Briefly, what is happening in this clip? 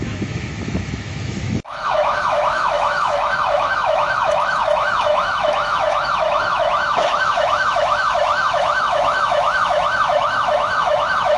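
A rough outdoor rumbling noise.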